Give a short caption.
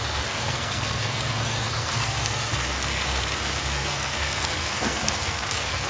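Tofu and tempeh bacem sizzling and bubbling steadily in a wok as the kecap manis (sweet soy) sauce cooks down to a glaze. A steady low rumble runs underneath.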